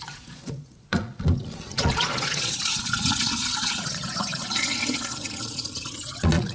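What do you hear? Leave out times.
Dishes being washed at a sink: a tap runs steadily with occasional knocks of dishes.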